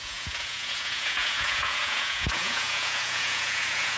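Chunks of raw beef sizzling as they are tipped into hot olive oil in a nonstick wok. The sizzle grows louder as more meat goes in, with a single sharp knock about two and a half seconds in.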